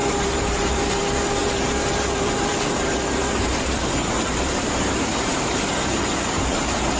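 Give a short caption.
Steady rushing noise of floodwater running down a street, with cars driving through the water.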